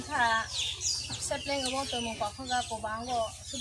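Chickens clucking with higher bird chirps, under quiet talk between women.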